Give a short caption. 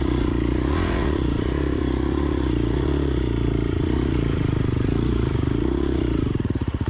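Enduro dirt bike engine revving up and down under load as the rider climbs.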